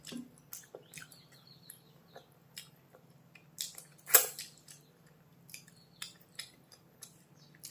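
Close-up mouth sounds of a person eating by hand: scattered wet chewing clicks and lip smacks, with one louder smack about four seconds in.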